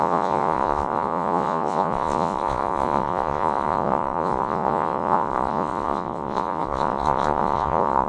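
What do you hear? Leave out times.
Mobility scooter rolling along a rough gravel trail: its electric drive runs steadily while the wheels and frame rattle and knock over the bumps.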